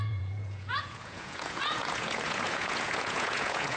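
The last stroke of the taiko drums rings out and fades over the first second, a couple of short high shouts follow, and then an audience applauds steadily.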